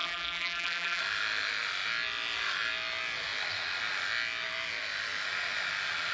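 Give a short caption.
Corded electric hair clippers running continuously as they cut hair, a steady buzz whose tone wavers slightly as they move over the head.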